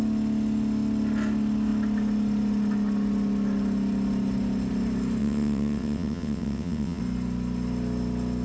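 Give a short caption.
Straight-piped Corvette C6 V8 with long-tube headers, loud under acceleration.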